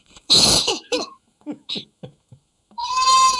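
Men laughing: a loud breathy burst of laughter about half a second in, short bits of laughter after it, and a long high-pitched laugh held on one pitch near the end.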